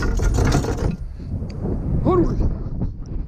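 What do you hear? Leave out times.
Loaded mesh-sided utility trailer rattling and clanking as it is towed along a street, over a steady low road and engine rumble.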